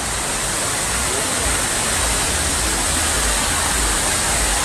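Kempty Falls waterfall: water pouring down the rock face into the pool, a loud, steady rush that starts abruptly and drowns out voices.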